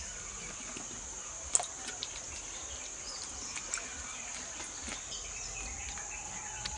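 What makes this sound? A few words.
pouring water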